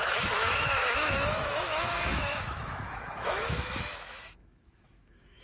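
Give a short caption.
A radio-controlled model snowmobile's motor whines as its pitch rises and falls with the throttle, with the track churning snow. The sound is cut off and changes abruptly several times.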